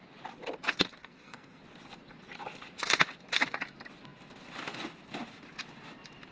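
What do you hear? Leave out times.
Crumbled concrete and soil being raked by gloved hands out of a concrete tomb niche.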